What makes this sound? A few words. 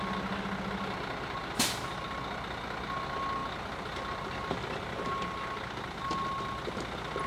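backup alarm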